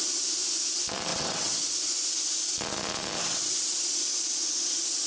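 Луч Профи CUT-50 plasma cutter torch blowing compressed air with a steady hiss, broken twice by short crackling bursts, about one and three seconds in, as the arc is struck in open air.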